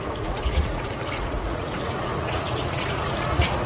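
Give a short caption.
Eggplant chunks deep-frying in a wok of hot oil, a steady sizzle. Over it come metal clinks and scrapes of a wire strainer and a ladle against the wok.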